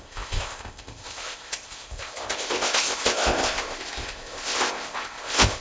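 Old newspaper underlay being pulled up off a floor and crumpled, with crackling paper rustle that builds up from about halfway through. A few dull thumps come from feet or hands on the boards.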